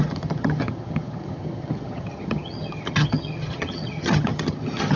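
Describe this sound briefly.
Utility knife blade cutting through a white plastic jug: irregular scraping strokes with sharp clicks and crackles of the plastic, some much louder than others.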